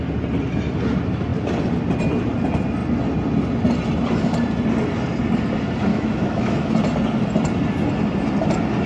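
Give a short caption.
Pakistan Railways passenger coaches rolling past close by: a steady rumble with wheels clattering over the rail joints.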